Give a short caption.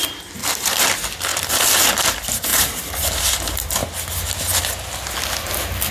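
Plastic courier mailer bag crinkling and tearing as it is slit open with scissors and a cardboard box is slid out of it, with a couple of short high squeaks later on.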